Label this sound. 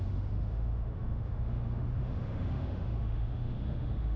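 road vehicle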